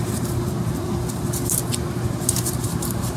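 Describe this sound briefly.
Light rustles and ticks of a Dalmatian puppy's paws moving on grass, coming in short clusters, over a steady low hum.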